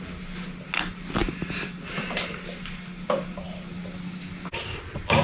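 Hands handling tomatoes and a small plastic blender cup on a kitchen counter: scattered soft knocks, then a cluster of sharper knocks near the end. A steady low hum runs underneath and stops about a second before the end.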